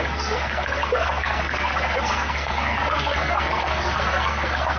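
Shallow creek trickling steadily over gravel, with light scattered clicks.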